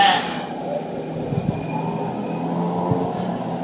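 Mostly quiet background with a few faint small ticks. A brief quavering voiced sound dies away in the first half second.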